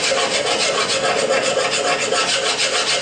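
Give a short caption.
Steel hand file rasping back and forth over the rusted rear brake caliper bracket, scraping rust off where the brake pads sit. Quick repeated strokes.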